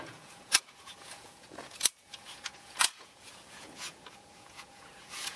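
Handling noise from a GHK AKS-74 gas-blowback airsoft replica as gloved hands grip and work it, checking its steel receiver and fittings for play: four sharp clicks in the first three seconds, with faint rubbing and rattling between them.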